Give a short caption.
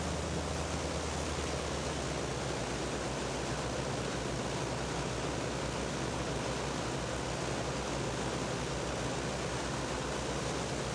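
Avro Shackleton Mk 2's Rolls-Royce Griffon V12 piston engines running steadily on a ground run, their contra-rotating propellers turning: a loud steady drone with a strong rush of propeller noise.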